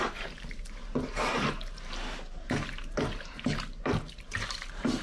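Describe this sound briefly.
A wooden spatula stirring pasta shells through a thick creamy sauce in a frying pan: wet squelching with irregular knocks of the spatula against the pan.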